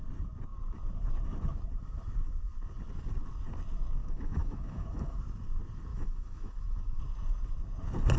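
Short snowblades sliding and scraping over groomed snow at speed, with wind buffeting the body-worn camera's microphone in an uneven low rumble. About seven and a half seconds in comes a louder, harsher burst of scraping lasting about a second.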